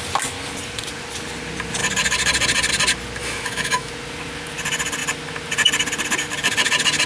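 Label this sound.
checkering file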